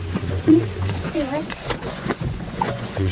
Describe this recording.
In the sheepfold, shepherd is giving feed to the animals. This is an important moment for the animals, so it's going very fast.